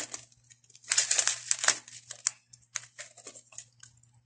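Plastic craft-supply packet crinkling as it is handled, in a dense stretch about a second in, then a few lighter crackles and clicks.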